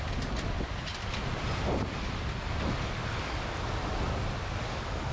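Wind buffeting the microphone over the rush of waves and open water around a sailboat under sail, with a few brief splashes.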